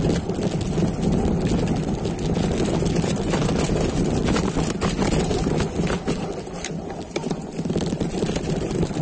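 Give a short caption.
Mountain bike riding down a rough dirt trail: a continuous rumble with frequent rattles and knocks from the bike over the bumps.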